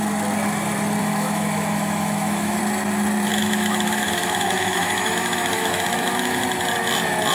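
Gasoline two-stroke engines of radio-controlled racing boats running steadily. A higher buzzing engine note joins about halfway through.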